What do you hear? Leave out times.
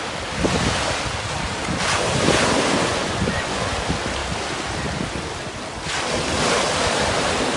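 Sea waves washing onto the shore.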